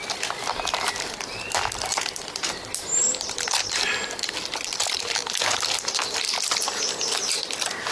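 Rustling of a plastic parts bag and paper with scattered small clicks as loose nuts and washers are picked out for the chair frame, ending in a longer, louder rustle. A few faint bird chirps come through in the background.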